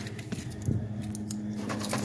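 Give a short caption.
Light rustling and knocking of things being handled in an open refrigerator.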